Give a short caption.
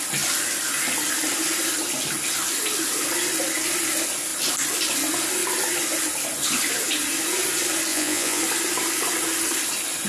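Bathroom sink tap running steadily while cold water is splashed onto the face to rinse off after shaving.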